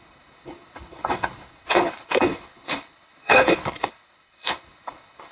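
A spoon stirring chopped onions sautéing in a pressure cooker, scraping and knocking against the pot in a string of irregular clicks, the loudest about halfway through.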